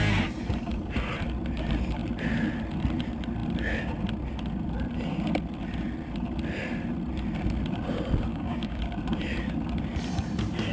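Wind buffeting a bike-mounted camera's microphone and tyre noise on the road while riding a bicycle. Short hissing puffs recur every second or so.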